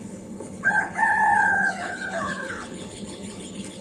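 A rooster crowing once, a call of about two seconds that breaks into a few parts and trails off falling in pitch at the end.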